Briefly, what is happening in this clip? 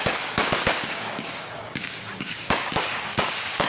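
Aerial fireworks going off in rapid succession.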